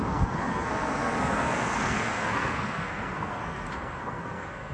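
A car driving past on the road, its tyre and engine noise swelling over the first couple of seconds and then fading away, with wind buffeting the microphone.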